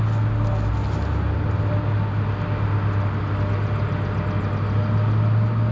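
Heavy diesel logging machinery running steadily, a continuous low drone. It cuts off abruptly near the end.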